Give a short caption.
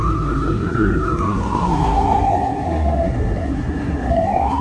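Ambulance siren wailing.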